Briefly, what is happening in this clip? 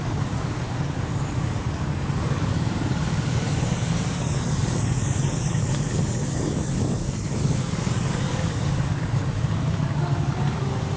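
Motorcycle tricycles (motorcycles with sidecars) running slowly in a procession, a steady low engine drone with road hiss.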